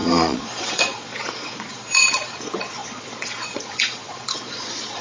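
Cutlery tapping and clinking on dishes at the table, with one sharp, ringing clink about two seconds in, the loudest sound. A faint low hum runs underneath.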